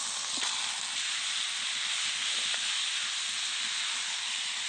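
Raw chicken pieces sizzling as they drop into hot ghee in a metal pot, a loud steady hiss of frying, with a couple of faint knocks of the spatula or meat against the pot.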